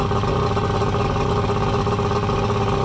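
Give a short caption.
Outboard motor running steadily at idle, an even hum that holds one pitch without revving.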